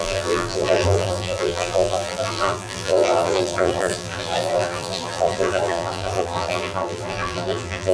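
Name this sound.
dripping water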